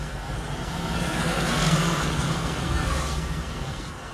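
Road traffic heard from inside a car: a steady low rumble, with a vehicle passing that swells to its loudest about two seconds in and then fades.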